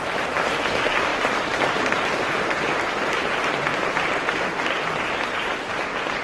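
Audience applauding: a steady patter of many hands clapping that eases off a little near the end.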